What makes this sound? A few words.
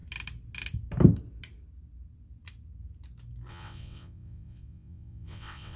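electric screwdriver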